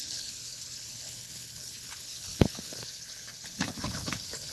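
Steady hissing background noise, with one sharp click a little past halfway and a few softer knocks about a second later.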